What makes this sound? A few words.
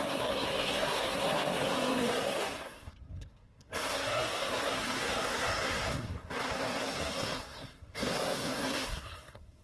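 jigsaw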